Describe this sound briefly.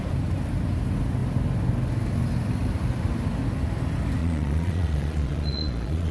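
Steady low rumble of road traffic.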